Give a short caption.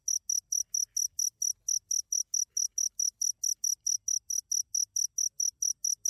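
A cricket chirping loudly and steadily.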